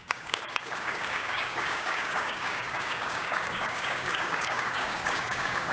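Audience applauding: a few scattered claps at first, then steady dense applause from about half a second in.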